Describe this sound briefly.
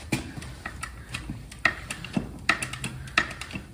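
Hydraulic jack press being hand-pumped to push a bearing off a rotor shaft.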